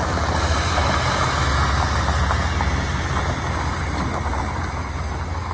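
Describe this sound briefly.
GMC pickup truck's engine running as it pulls a boat on its trailer slowly past, its tyres crunching over gravel.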